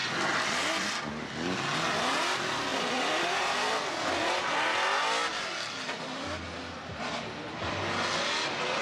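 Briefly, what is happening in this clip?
Drift cars sliding with loud tyre squeal, their engines revving up and down over and over as the drivers work the throttle through the slide.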